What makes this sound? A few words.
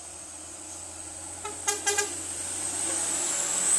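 truck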